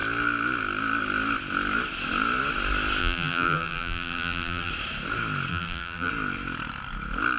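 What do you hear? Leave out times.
Motocross dirt bike engine revving up and down over and over as the rider works the throttle through the track, heard from a helmet-mounted camera.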